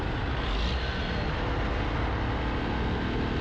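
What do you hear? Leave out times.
Motorcycle engine accelerating and shifting through the gears, its pitch rising and dropping back several times over steady wind and road noise, with traffic alongside.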